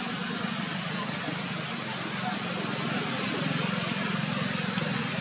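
Steady background hum and hiss with a constant thin high-pitched whine running through it; no distinct event stands out.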